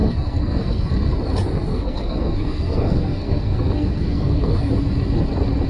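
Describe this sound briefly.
Wind rushing over the microphone and a low rolling rumble while riding a bicycle.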